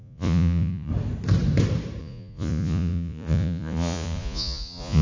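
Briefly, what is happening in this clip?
A basketball bouncing on a gym floor during play.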